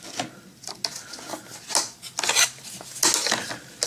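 Wooden ruler scraping and tapping against a tablet's glass screen and plastic edge as it is moved into place: a series of short scrapes and clicks, the loudest a little past three seconds in and again near the end.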